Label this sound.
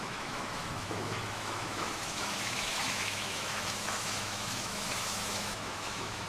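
running water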